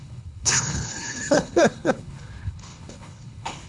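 A person laughing: two short, loud bursts with falling pitch about one and a half seconds in, after a stretch of quieter noise, then a few fainter sounds.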